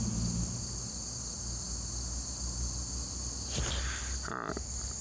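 Steady, high-pitched chorus of insects buzzing. About three and a half seconds in there is a faint click, followed near the end by a short, louder vocal sound.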